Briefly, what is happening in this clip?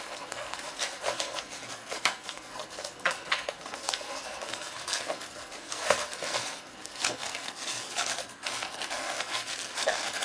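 Cardboard box and polystyrene packing tray being handled and unpacked: rustling, scraping and many small knocks and taps, with a few louder knocks.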